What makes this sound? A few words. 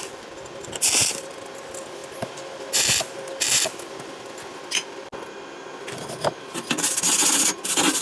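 arc welder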